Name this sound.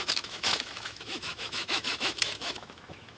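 hand saw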